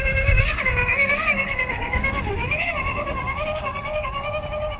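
Electric motor and gearbox of an Axial SCX10 radio-controlled scale crawler whining, the pitch rising and falling with the throttle as it crawls over rough ground, over a low uneven rumble.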